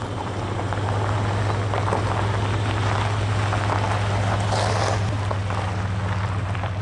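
A Ford Econoline van driving slowly on gravel: a steady engine hum with tyres crackling over loose stones. The sound swells briefly as the van passes closest, a little over halfway through.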